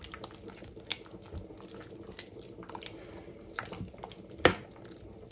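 A metal ladle stirring a thick, chunky vegetable chilli in a metal pot: soft wet squelching and light scrapes, with one sharper clink of the ladle against the pot near the end.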